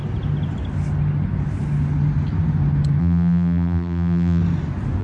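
A low, steady motor hum, with a droning tone that steps a little higher and grows louder about halfway through before easing back.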